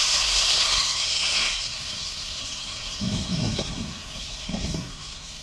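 Spaghetti and vegetables sizzling in a hot wok just after soy sauce goes in, the hiss loud at first and dying down about one and a half seconds in. Then a wooden spatula tosses and scrapes the noodles around the wok in a few uneven strokes.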